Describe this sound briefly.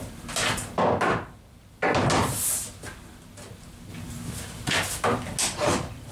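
Pieces of timber, wooden props and a curved batten, handled and knocked against each other and against a fibreglass boat hull.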